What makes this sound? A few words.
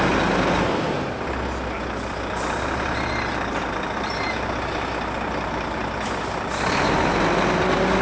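truck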